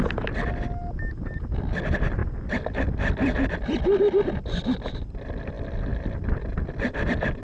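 Wind buffeting the microphone of the aircraft's onboard camera, with handling scrapes and clicks and a few short beeping tones about half a second in.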